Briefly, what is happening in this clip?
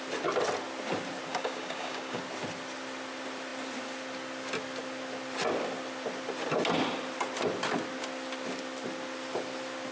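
Scattered clicks and knocks of a socket wrench and parts being handled while the windshield wiper arm and cowl trim are refitted, over a steady hum.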